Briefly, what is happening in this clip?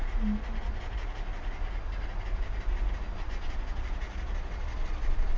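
A steady low rumble, with faint strokes of a drawing tool scratching on sketchbook paper.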